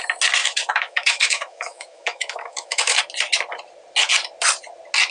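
A knife cutting raw green plantains on a wooden cutting board: irregular scrapes and short knocks of the blade through the fruit and against the board.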